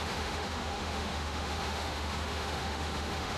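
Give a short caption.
Steady low rumble with a hiss and a faint constant high tone, unchanging and without breaks.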